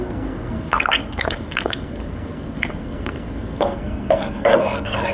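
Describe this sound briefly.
A small wire whisk clicking and scraping against a white enamel saucepan, beating eggs, sugar and orange juice for orange curd.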